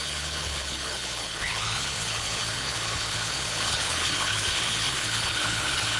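Electric sander running against wood, sanding the protruding joint tips flush with a wooden frame. Its motor whine drops and then rises again about one and a half seconds in, and holds steady after that.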